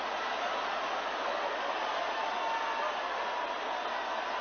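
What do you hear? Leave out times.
A congregation praying aloud all at once: many overlapping voices blending into a steady, dense babble with no single voice standing out.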